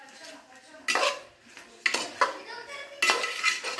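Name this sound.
spoon and pot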